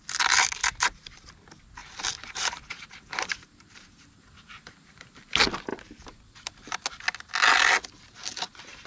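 A 4S LiPo battery pack being handled and pulled out of the FMS Ranger's EPO foam battery bay and unplugged: several short scraping and tearing bursts against the foam, with one sharp knock a little past halfway.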